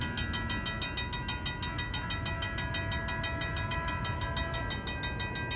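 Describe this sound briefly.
An old mechanical railroad-crossing bell ringing in fast, even strokes, with a slow freight train at the crossing.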